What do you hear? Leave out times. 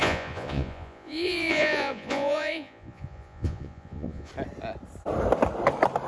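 Skateboard wheels rolling over concrete, broken by sharp clacks and impacts from the board hitting and landing.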